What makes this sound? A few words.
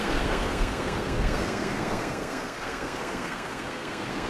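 sea waves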